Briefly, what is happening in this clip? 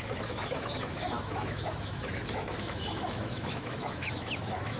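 A brood of domestic ducklings peeping nonstop.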